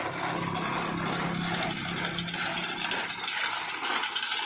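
Steady, rough scraping and rasping of a tool against the truck bed's wall during body repair, with a low hum under it that fades out about halfway through.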